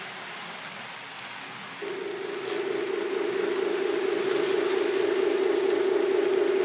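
Simulated diesel engine sound from a model Union Pacific diesel locomotive's onboard sound system: a steady, slightly pulsing engine drone that comes in about two seconds in and grows louder.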